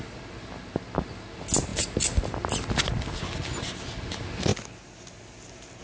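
A cat rolling and wriggling on its back on a coarse woven mat: scattered soft clicks, a cluster of scratchy rustles about one and a half to two and a half seconds in, and one sharp click just before four and a half seconds in, the loudest sound.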